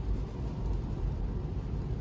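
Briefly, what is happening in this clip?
Steady low rumble of tyre and road noise inside the cabin of a Tesla electric car driving on a wet road, with no engine note.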